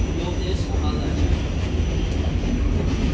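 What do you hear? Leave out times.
R46 subway car running along the track, heard from inside the car: a steady, loud low rumble.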